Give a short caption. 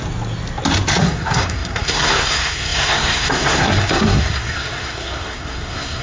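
An empty refrigerator body used as a fish tank clunks and scrapes as it is tipped upright from its wheeled cart.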